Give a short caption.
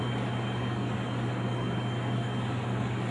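Steady low electrical hum with an even hiss and a thin, faint high whine: background equipment noise.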